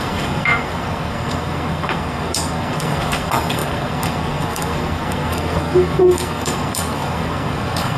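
Chopsticks and a spoon clicking and scraping against ceramic plates during eating, a few scattered light ticks over a steady low hum. A brief squeak about two-thirds of the way through.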